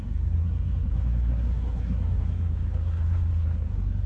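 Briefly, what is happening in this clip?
Jeep Wrangler TJ/LJ engine running steadily at low trail speed, a low steady hum.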